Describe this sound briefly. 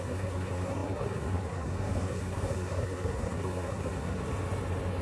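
Hyundai crawler excavator's diesel engine running steadily under load, with its hydraulics working as it digs and slews.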